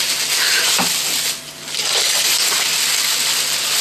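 Clear plastic bag crinkling and rustling as rubber stamps are slipped back into it, with a sharp tap about a second in and a brief lull midway.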